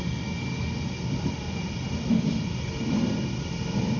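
Cabin noise of a Manchester Metrolink Bombardier M5000 tram under way: a steady low rumble from the wheels and running gear on the rails, with a faint steady high whine above it.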